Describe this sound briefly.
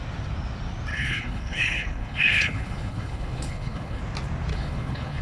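Hooded crows cawing.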